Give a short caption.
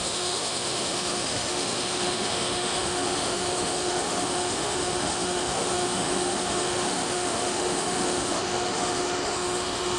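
Summer cicadas buzzing in a loud, rapidly pulsing chorus.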